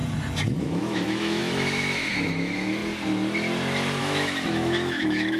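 Car engine being revved repeatedly: its pitch climbs, holds, drops back and rises again several times.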